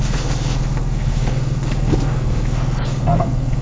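Car heard from inside the cabin while driving: a steady low drone of engine and road noise.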